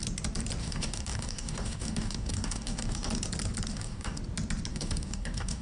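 Typing on an Apple Magic Keyboard: a quiet, continuous run of quick keystroke clicks from its low-travel scissor-switch keys.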